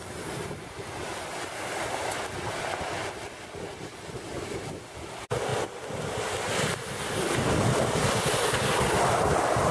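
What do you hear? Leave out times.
Heavy rain with wind buffeting the microphone.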